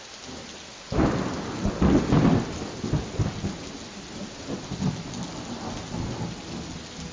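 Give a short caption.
Thunderstorm.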